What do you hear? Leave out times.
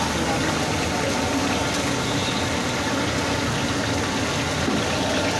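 Vegetables sizzling in a wok over a high gas flame.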